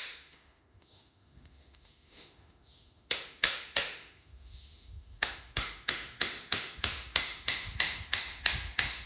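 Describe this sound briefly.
Farrier's hammer striking a red-hot steel horseshoe on an anvil to shape it.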